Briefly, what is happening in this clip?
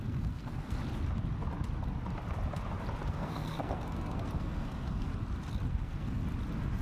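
Wind buffeting the microphone: a loud, steady, low rumble.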